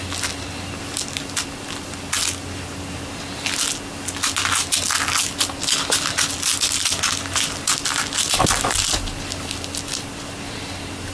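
Crinkling and crackling of a plastic cat-teaser wand being handled and shaken close by. A few single crackles come first, then a dense run from about three and a half seconds in to about nine and a half, with a low thump near the end of the run.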